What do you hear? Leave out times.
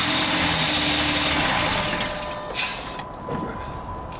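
A 2010 Jeep Wrangler's 3.8-litre V6 cold-starts after sitting overnight.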